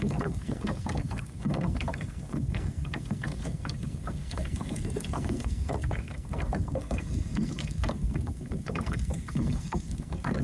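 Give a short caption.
Water slapping against the hull of a small aluminum jon boat, with wind rumbling on the microphone and irregular light clicks and knocks throughout, as a spinning reel is cranked to bring in a hooked channel catfish.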